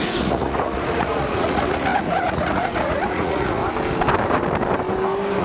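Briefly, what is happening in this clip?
Several historic racing cars passing on the circuit, their engines revving up and falling away through gear changes, with the pitches of different cars overlapping.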